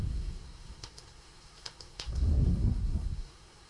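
Typing on a computer keyboard: irregular clicking keystrokes. A low rumble sits under the clicks at the start and again from about two seconds in, for about a second.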